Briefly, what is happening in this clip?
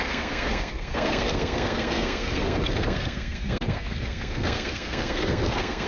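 Wind buffeting the camera microphone as a Pivot Switchblade full-suspension mountain bike rides fast down a dry dirt trail, with tyre noise and frequent short knocks and rattles from the bike over bumps.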